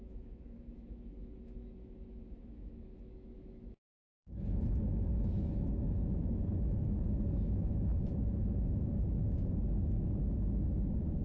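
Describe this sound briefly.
Jet airliner heard from inside the cabin.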